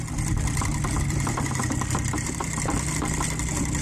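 A steady low mechanical hum, like a small engine running, with scattered irregular clicks and ticks over it.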